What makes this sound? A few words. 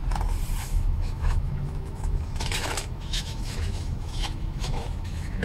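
paper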